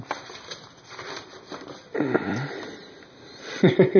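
Large paper plan sheets being turned and handled, with a man's wordless voice sounds: a short falling hum about two seconds in, and three short, louder vocal pulses near the end.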